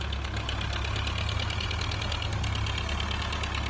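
Belarus MTZ-50 tractor's four-cylinder diesel engine running steadily with a rapid, even clatter, pulling a loaded double-axle sugarcane trailer.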